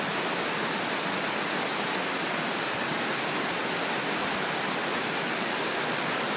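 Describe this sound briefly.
Steady, even hiss with no distinct events, unchanging in level throughout.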